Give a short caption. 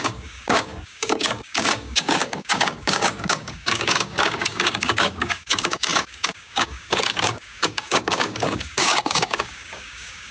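Ornate metal-capped Flower Knows lipstick tubes being handled and set into a clear acrylic display case.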